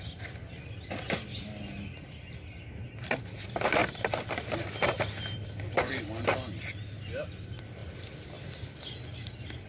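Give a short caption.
Outdoor ambience with a steady low hum and faint voices, broken by scattered clicks and knocks of handling.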